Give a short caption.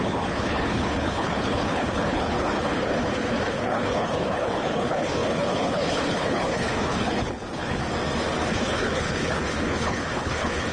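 Vactor 2110 combination sewer truck's diesel power and vacuum system running loudly and steadily.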